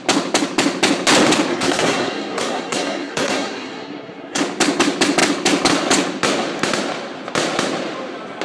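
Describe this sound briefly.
Royal Fireworks Mega Cakebox, a 238-shot fireworks cake, firing.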